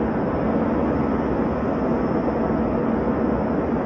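Steady jet airliner cabin noise: the even rush of the engines and airflow heard from inside the cabin, with no distinct events.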